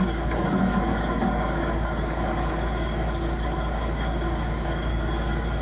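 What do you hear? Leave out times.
Petrol engine of an Arpal AM-80BD branch chipper running steadily at speed.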